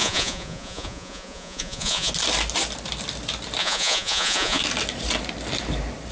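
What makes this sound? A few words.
card pack wrapper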